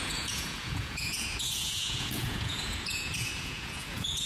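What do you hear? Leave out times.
Handball players' athletic shoes thudding and squeaking on a wooden sports-hall floor as they sprint and cut sharply between cones, with a handball bouncing.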